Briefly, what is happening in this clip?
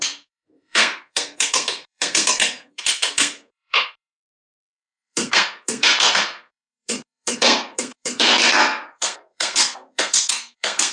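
Small magnetic balls clicking and rattling as they snap together, in quick clusters of clicks separated by short stretches of silence.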